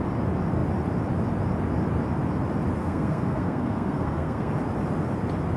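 Steady low rumble and hiss of city street ambience, with no distinct events.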